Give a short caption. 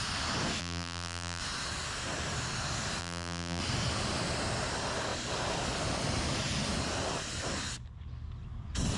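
Gravity-feed spray gun hissing with compressed air as it lays on a coat of primer.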